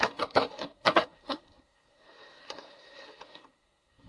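Traxxas TRX-4 RC rock crawler tumbling down a rock pile: a quick run of about seven sharp clattering knocks against the rocks in the first second and a half. Then, for about a second, a softer gritty scraping with a faint steady whine.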